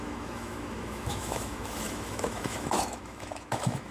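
Small cardboard toy boxes being handled and set down on a table: light handling noise, then a sharp knock about three seconds in and another just under a second later.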